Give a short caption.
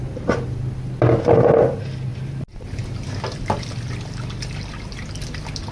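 Hands washing apricots in a plastic bowl of water: splashing and dripping as the fruit is stirred and lifted out.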